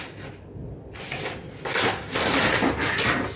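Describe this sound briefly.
Plastic-wrapped marker case being handled and unwrapped: crinkling cellophane and plastic rustling, broken by sharp clicks and taps of the plastic case.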